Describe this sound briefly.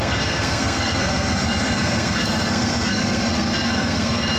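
GE P42DC diesel-electric locomotive pulling a passenger train away from a standstill.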